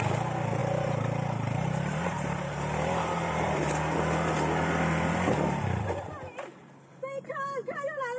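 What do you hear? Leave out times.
Yamaha XG250 Tricker trail bike's single-cylinder engine running and revving as it picks its way over rocks and roots, with a few sharp knocks.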